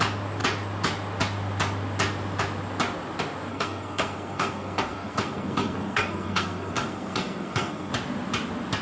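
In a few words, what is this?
pottery paddle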